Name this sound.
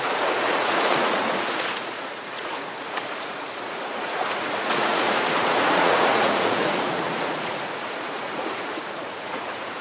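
waves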